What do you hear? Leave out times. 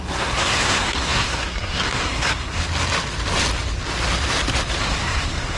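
Packaging crinkling and rustling as it is handled and opened, with many scattered clicks and knocks.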